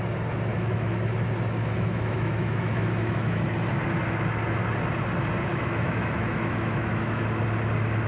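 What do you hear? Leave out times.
Claas Mega combine harvester working in standing corn: a steady deep engine drone with the dense rushing noise of the header and threshing.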